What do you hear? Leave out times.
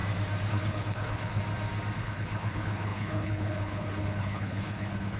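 Heavy log truck's diesel engine running steadily at low revs, a constant low hum.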